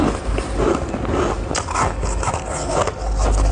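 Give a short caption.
Close-up biting and chewing of white, snow-like frozen ice: dense, rapid crunching and crackling.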